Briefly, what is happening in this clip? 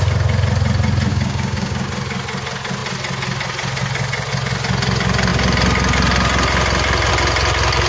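Isuzu 4JJ1-TC four-cylinder turbodiesel engine idling steadily, running again after its shorted wiring harness was repaired.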